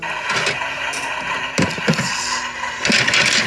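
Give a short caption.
Toy washing machine running, its small motor whining steadily while wooden Jenga blocks rattle and knock in the turning drum, with two spells of heavy clattering.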